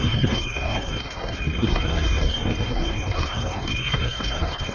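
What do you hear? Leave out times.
Mountain bike descending dry, rocky dirt singletrack: the tyres crunch over sand and stones while the bike rattles and clatters with many small ticks and knocks.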